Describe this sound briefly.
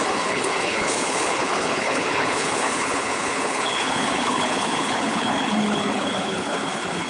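Electric multiple-unit local train running past close by, a steady rumble of wheels on rail.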